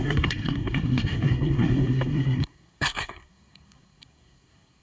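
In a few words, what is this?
vehicle engine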